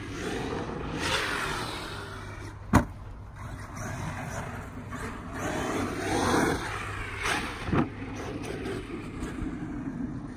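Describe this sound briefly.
Electric RC car driving on dirt, its motor whining up and down in pitch as it speeds up and slows.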